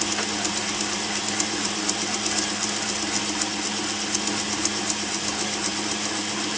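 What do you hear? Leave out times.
Laser engraver running while it engraves a drinking glass turned on a rotary attachment: a steady hum with fast, light ticking.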